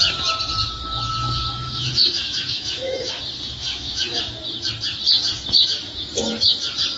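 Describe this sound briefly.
House sparrow chirping.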